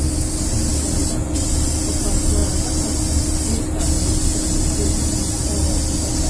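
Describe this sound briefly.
Steady high hiss over a low hum and a faint steady tone, from endoscopy equipment running during a gastroscopy, with a few short ticks in the hiss.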